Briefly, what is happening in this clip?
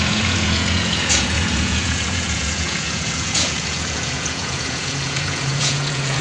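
Outdoor construction-site background.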